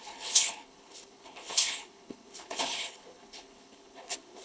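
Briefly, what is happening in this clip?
Irregular clinks, knocks and short scrapes of hand work on galvanized metal stud framing, over a faint steady hum.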